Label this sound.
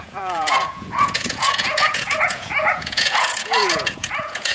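dog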